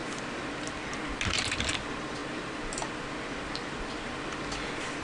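Typing on a computer keyboard: a quick run of keystrokes about a second in, a lone click a little later, and another run of keystrokes near the end as a password is typed.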